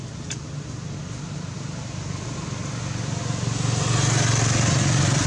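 A motor vehicle engine humming steadily, growing louder over the last couple of seconds as if approaching, then cutting off suddenly.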